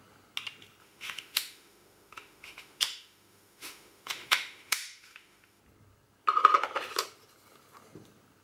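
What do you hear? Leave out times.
Clicks and knocks of AA batteries and a battery holder being fitted into a Bauer S 204 XL Super 8 camera.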